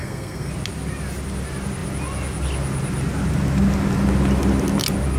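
A motor vehicle engine running nearby, a low hum that grows steadily louder over several seconds. A few sharp clicks sound over it.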